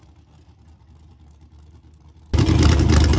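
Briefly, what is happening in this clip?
Fox-body Ford Mustang drag car's engine held at high revs through a burnout.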